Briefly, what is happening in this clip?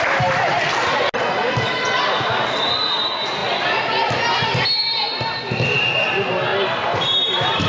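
Volleyball rally in a reverberant gym: the ball being struck and bouncing, sneakers squeaking briefly on the court floor several times, and many voices of players and onlookers calling out and chattering throughout.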